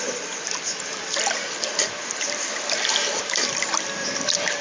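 Water lapping and sloshing around a boat, with a faint steady hum and a few small knocks.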